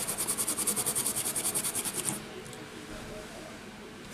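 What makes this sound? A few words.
toothbrush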